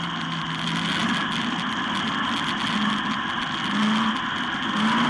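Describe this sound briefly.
A 360 sprint car's V8 engine, heard on board, running hard with its pitch climbing and falling as the throttle is worked.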